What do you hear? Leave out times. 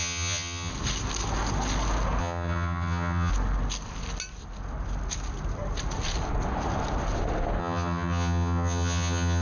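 Scattered crackles and clicks of dry stalks, leaves and soil being handled as dead Jerusalem artichoke plants are pulled up and their tubers picked out by hand, over a steady low rumble.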